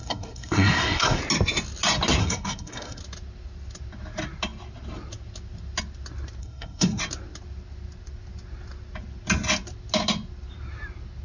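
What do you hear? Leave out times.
Small screwdriver clicking and scraping against a plastic wiring connector as it is pried at to work it loose.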